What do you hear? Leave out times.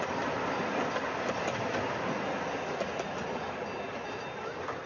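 Grand scale 16-inch gauge passenger cars rolling past, their wheels clicking over the rail joints.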